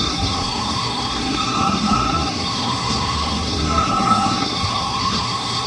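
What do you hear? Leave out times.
3D printer printing: its stepper motors whine in short tones that jump up and down in pitch as the print head moves, over a steady fan whir.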